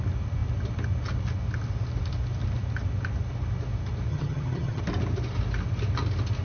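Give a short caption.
Light clicks and taps of LEGO plastic parts being handled and set on an elevated track, thicker in the later part, over a steady low hum.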